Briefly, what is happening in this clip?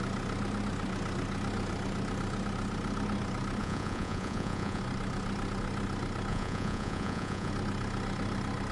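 Remote-control toy tractor's motor running steadily, its rear wheels spinning and digging into sand.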